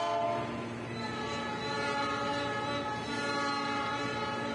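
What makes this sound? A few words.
train horn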